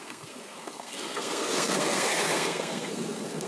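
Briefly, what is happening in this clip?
Ocean waves breaking and washing up a beach.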